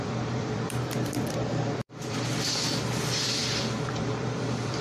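Steady low hum of room background noise, with light clicks and two brief bursts of rustling close to the microphone about two and a half seconds in, as the phone is handled; the sound drops out for an instant just before the rustling.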